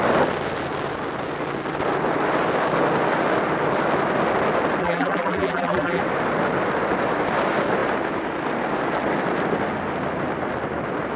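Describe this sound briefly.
Wind buffeting the microphone of a camera on a moving motorcycle, over the bike's engine running at road speed.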